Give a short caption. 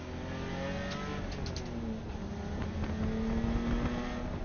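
BMW E30 race car's engine heard from inside the cockpit, its pitch rising and falling as the driver works the throttle and changes gear.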